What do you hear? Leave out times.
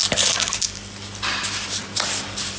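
A spatula mixing moist, crumbly soil in a dish, with irregular scrapes and clicks against the dish as the soil is worked for a liquid limit test. A steady low hum runs underneath.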